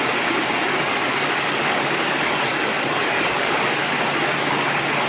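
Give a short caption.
Running water of a small aviary stream, a steady even rush with no change throughout, and a faint low hum under it for much of the time.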